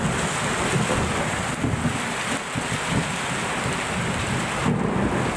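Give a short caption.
Heavy rain pouring down steadily, a dense unbroken hiss with a churning low rumble underneath.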